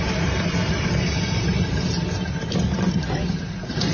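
Water from a kitchen mixer tap running steadily into a stainless steel sink, with a few light clicks about three seconds in.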